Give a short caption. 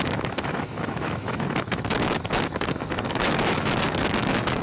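Wind rushing over the microphone of a moving motorcycle.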